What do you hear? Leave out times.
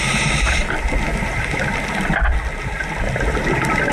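Underwater sound of a scuba diver's breathing through the regulator.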